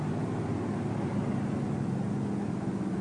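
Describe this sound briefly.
Engines of several stock cars, chained together in train-race 'trains', running steadily as the cars roll around the oval in formation on a pace lap before the green flag.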